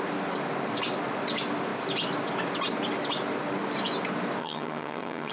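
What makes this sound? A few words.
cricket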